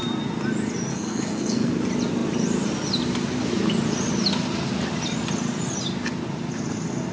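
A baby monkey's high-pitched squeaks: short calls, each rising then falling in pitch, repeating about once or twice a second over steady low background noise.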